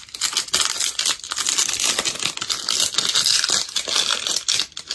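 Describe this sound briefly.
A Topps Opening Day baseball card pack's wrapper being torn open and crinkled in the hands.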